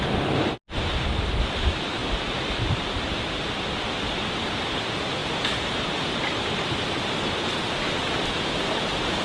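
Steady, even outdoor background hiss with no distinct events, broken by a brief drop-out about half a second in.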